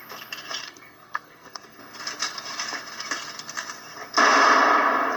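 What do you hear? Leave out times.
Film soundtrack played through a TV: faint scattered rustles and clicks.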